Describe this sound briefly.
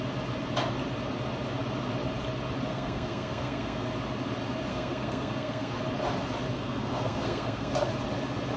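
Air conditioner running with a steady hum. A few sharp clicks stand out over it.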